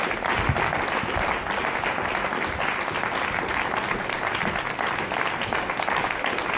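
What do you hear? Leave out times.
Audience applauding steadily: many hands clapping at once, a dense patter of claps.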